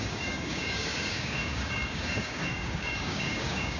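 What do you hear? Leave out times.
Double-stack intermodal container train passing close by: steady rumble and clatter of its wheels on the rails, with a faint steady high whine over it and occasional short high ticks.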